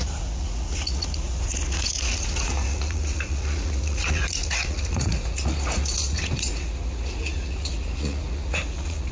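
A dog playing with a plush toy, chewing and tossing it: scattered rustles, clicks and mouthing sounds, busiest about four to six seconds in.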